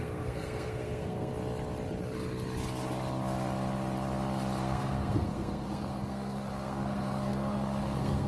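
Small outboard motor running steadily at speed, with water rushing along a kayak hull and wind on the microphone.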